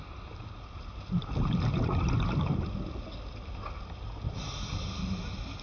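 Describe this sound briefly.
Scuba breathing heard underwater: a regulator hissing on each inhale and exhaled bubbles gurgling out in bursts.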